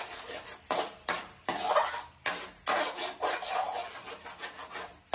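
Slotted metal spatula scraping and knocking against a metal wok as eggs frying in oil are stirred and broken up, in quick irregular strokes a few times a second.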